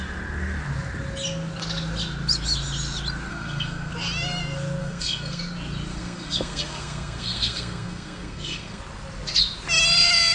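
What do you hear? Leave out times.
A cat meowing.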